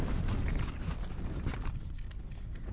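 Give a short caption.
Wind gusting against the tent, a low rumble that swells and fades.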